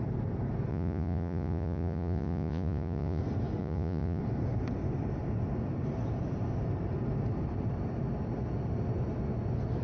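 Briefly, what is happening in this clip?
Steady cabin noise of an Airbus A380 in flight on its approach descent, heard from the upper deck: an even low rumble of engines and airflow. A few faint clicks sound over it.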